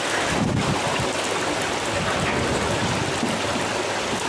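Heavy rain pouring down onto tarmac and paving, a steady hiss. A brief low thump comes a little under a second in.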